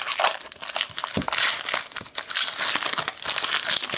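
Clear plastic trading-card wrapper crinkling and crackling as hands peel it open, a continuous run of sharp crackles.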